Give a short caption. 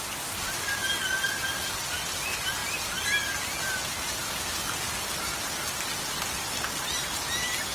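Steady hiss of rain falling on the ground.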